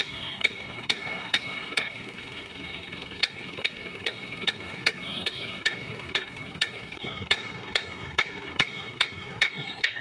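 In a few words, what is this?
hammer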